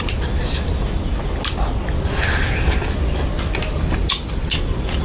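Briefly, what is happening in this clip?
A person chewing stewed pork knuckle, with six short sharp clicks spread through.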